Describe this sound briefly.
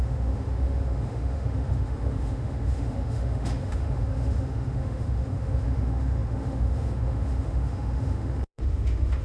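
Commercial rotary bread oven and bakery machinery running: a loud, steady low rumble with a faint hum.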